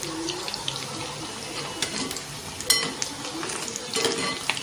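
Baby potatoes deep-frying in hot oil in a small pan: a steady bubbling sizzle, with a few sharp clicks of a steel slotted spoon against the pan as they are stirred, the loudest about three seconds in.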